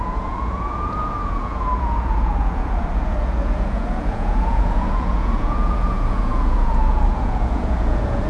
Brussels, Avenue Brugmann, Ambulance and tram 92 afterwards.